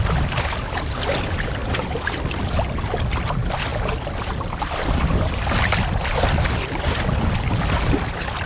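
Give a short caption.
Wind rushing over the microphone on a kayak at sea, with water splashing against the hull.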